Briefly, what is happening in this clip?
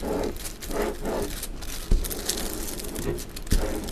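Blue painter's tape pulled off the roll in a series of short rips and pressed down by hand over the crinkly plastic cover film of a diamond painting canvas.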